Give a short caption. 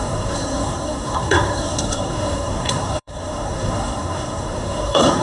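Kitchen utensils and dishes clinking now and then over a steady hum.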